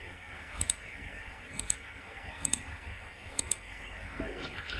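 Computer mouse clicking: four quick double clicks about a second apart, then a few fainter clicks near the end, over a faint hum.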